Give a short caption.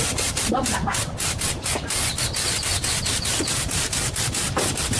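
Air spray gun hissing as it sprays paint onto a compressor tank, the hiss cutting in and out in quick pulses.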